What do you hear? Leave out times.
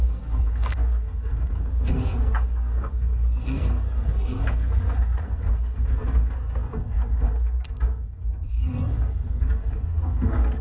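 Off-road 4WD's engine running as it drives over a rough bush track, with a heavy low rumble and scattered knocks and thumps from the vehicle bouncing over the ground and brushing through scrub.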